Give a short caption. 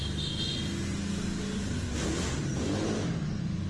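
ATV engine running under load on a dirt trail, its revs rising and falling over and over as the rider throttles on and off.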